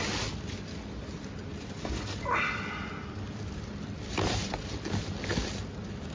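Small plastic vape-liquid bottles being handled in a bin lined with a plastic bag: a brief rustle about two and a half seconds in, a sharp knock of bottle on bottle a little later and a few lighter clicks, over a low steady hum.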